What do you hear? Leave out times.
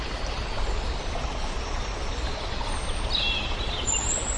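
Small birds chirping and calling intermittently over a steady background hiss.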